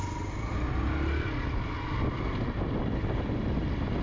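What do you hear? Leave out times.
Hero Xpulse 200 single-cylinder motorcycle engine running while riding, with wind rushing over the camera microphone.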